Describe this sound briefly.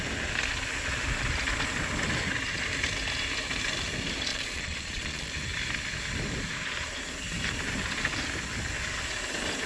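Mountain bike descending a downhill dirt trail: wind buffeting the microphone as a steady, swelling rumble, with the hiss of tyres on dirt and occasional knocks as the bike goes over bumps.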